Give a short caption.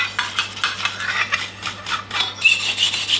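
Scattered light metal clinks.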